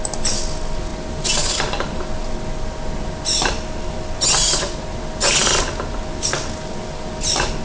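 Hobby servo motors of an Arduino robot arm whirring in short bursts, about once a second, as the arm steps between its programmed soft-limit positions.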